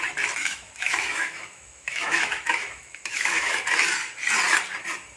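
Metal spoon scraping and stirring around a nonstick wok in repeated strokes, with a short pause about one and a half seconds in, as it works a pandan rice-flour and coconut-milk batter that is starting to thicken on the heat.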